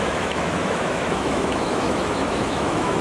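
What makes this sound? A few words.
river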